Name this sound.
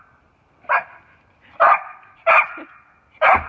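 dog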